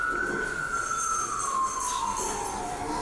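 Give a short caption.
A wailing siren.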